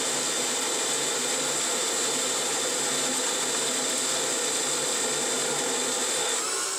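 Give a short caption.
Benchtop 9x20 metal lathe turning steel with a carbide insert, its spindle drive running steadily with cutting noise.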